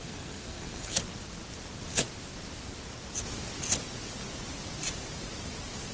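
Bobcat feeding on a deer carcass: five faint, short crunches or snips of teeth on hide and flesh at uneven intervals, the sharpest about two seconds in, over a steady hiss.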